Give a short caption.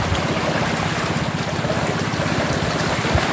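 Small waves lapping and washing over a rocky, pebbly shoreline.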